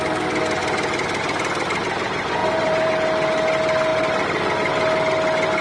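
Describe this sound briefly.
Small electric motor of a toy tractor running with a steady whine under load.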